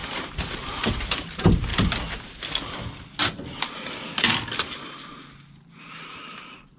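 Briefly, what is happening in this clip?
Rubbish being rummaged through in a dumpster.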